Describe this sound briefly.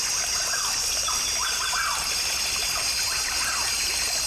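Rainforest brook recording: water trickling steadily over stones, under a steady high-pitched buzzing.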